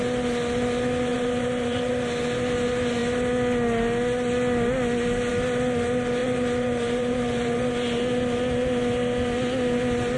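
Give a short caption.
Powerboat engine running flat out at a steady speed.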